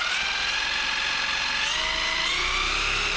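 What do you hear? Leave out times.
Traxxas Maxx's brushless motor and geared drivetrain whining as the wheels are spun up under throttle.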